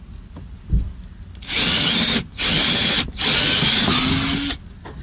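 Cordless drill boring a small pilot hole in a thin wooden strip, running in three short bursts with brief pauses between them, the last burst the longest.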